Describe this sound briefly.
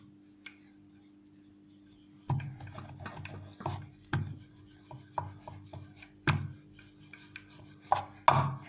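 Wooden rolling pin rolling out a thin dough wrapper on a rolling board.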